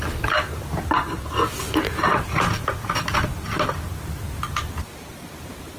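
Irregular small metal clicks and scrapes of a hex key turning a bolt on a lever-arm laminate floor cutter. They stop about five seconds in.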